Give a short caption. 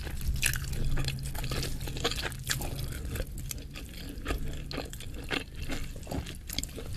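Close-miked wet chewing and mouth sounds of a person eating, with many small clicks and smacks.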